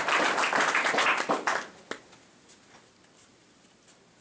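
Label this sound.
applause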